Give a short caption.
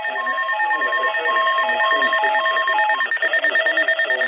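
Several NOAA weather radios sounding their alert alarms at once.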